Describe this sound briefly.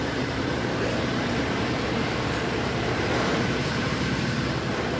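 Steady running noise of an industrial honey-extraction line, its machinery droning with a constant low hum.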